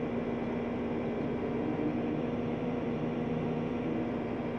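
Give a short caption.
Heavy wrecker truck's diesel engine running steadily.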